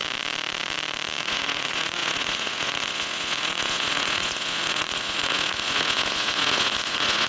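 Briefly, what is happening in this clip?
Short-circuit MIG welding arc crackling steadily as a downhill fillet weld is run with .030 wire, the wire feed speed turned up to 235 for a more active arc going downhill.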